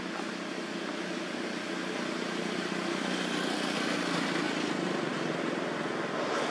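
Distant motor traffic: a steady engine hum and hiss that swells about three and a half to four and a half seconds in, then eases.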